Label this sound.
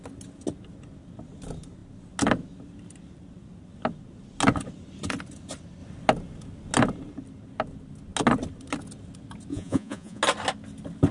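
hammer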